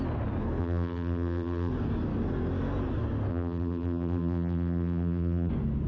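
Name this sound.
vehicle engine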